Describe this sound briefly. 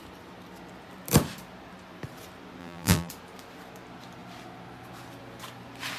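Cardboard engine box, bound in plastic strapping and tape, being opened by hand.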